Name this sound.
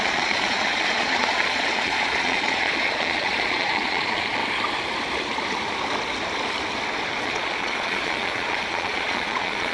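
stream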